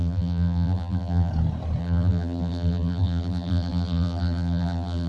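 An engine running steadily, a low hum with no change in speed.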